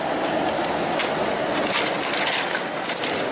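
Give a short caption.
Scale model car shredder's cutter rotors crunching up a plastic RC car body: a dense, irregular run of sharp cracks and crunches.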